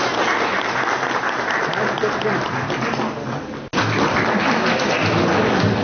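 Audience applauding, a dense patter of many hands clapping, with voices mixed in. The sound breaks off abruptly about three and a half seconds in and picks up again.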